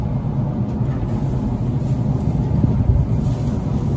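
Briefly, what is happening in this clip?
Weber SmokeFire pellet grill running hot with the lid open: a steady low hum from its fan and fire.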